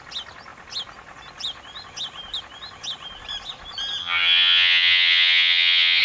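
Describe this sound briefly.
Black-winged kites calling.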